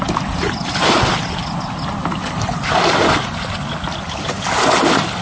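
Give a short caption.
Water being bailed by hand with a plastic bucket from a shallow muddy pool.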